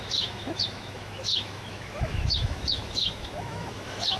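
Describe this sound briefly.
Young border collie puppies making small whimpering sounds.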